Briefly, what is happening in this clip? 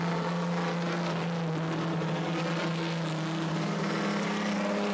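A procession of vintage race cars driving past one after another, engines running loud and continuous, their pitch rising and falling as they rev.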